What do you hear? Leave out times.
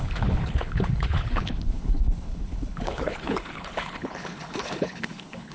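A hooked jack crevalle thrashing and splashing at the surface beside a kayak.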